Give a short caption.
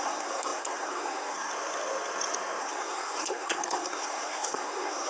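Computer keyboard keys clicking in scattered taps and short runs as text is typed.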